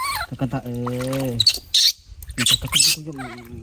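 A newborn macaque being bathed gives short, thin squeaks while water splashes loudly twice as it is dipped and rinsed. Under it, a man hums two long, low, steady notes.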